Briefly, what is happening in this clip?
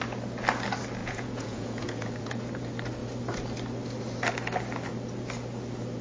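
Scattered light clicks and taps of hands handling small computer parts and hardware, a few sharper ticks spread irregularly, over a faint steady low hum.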